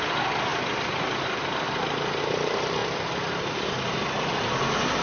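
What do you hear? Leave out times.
Steady engine noise of a nearby motor vehicle running, amid urban background noise.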